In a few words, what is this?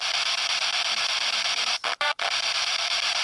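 static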